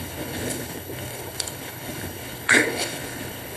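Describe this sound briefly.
Sharp metal clinks of needle-nose locking pliers working at an old seal inside a hydraulic floor jack.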